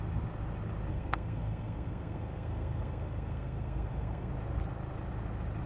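Steady low hum of a road vehicle's engine idling, with one sharp click a little over a second in.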